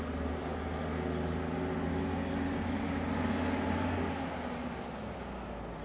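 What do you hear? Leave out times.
A motor vehicle's engine running.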